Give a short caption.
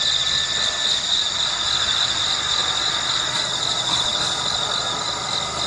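Crickets chirping in a steady, pulsing chorus.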